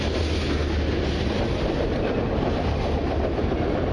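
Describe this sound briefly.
Enclosed autorack cars of a long freight train rolling past close by: steel wheels running on the rails, a steady, unbroken rumble.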